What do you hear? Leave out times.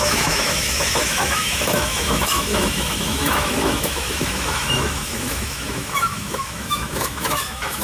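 Hunslet Austerity 0-6-0ST saddle-tank steam locomotive standing with steam hissing steadily, broken by a few sharp metallic knocks.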